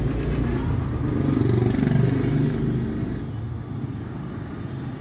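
A motor vehicle's engine passing by: its low rumble swells to a peak about two seconds in, then fades away.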